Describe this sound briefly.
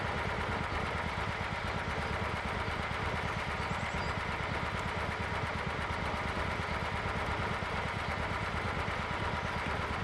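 A John Deere 180 lawn tractor's engine running just after a cold start. It holds a steady fast speed.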